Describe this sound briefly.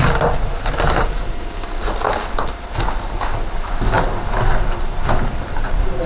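Irregular crunching footsteps and scuffs on a concrete floor strewn with grit and dry pine needles, heard inside a small concrete room.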